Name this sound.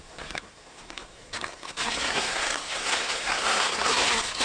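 aluminium foil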